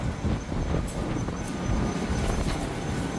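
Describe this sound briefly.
Monsoon storm wind buffeting the microphone: a steady low rush of noise that swells and eases a little.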